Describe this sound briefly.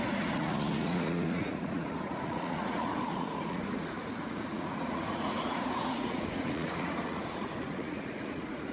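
Traffic passing on a wet road.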